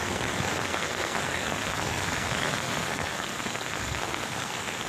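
Heavy rain falling steadily on a wet paved road and roadside grass, an even, unbroken hiss.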